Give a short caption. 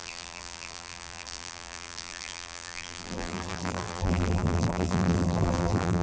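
Scuba diver breathing through a regulator underwater.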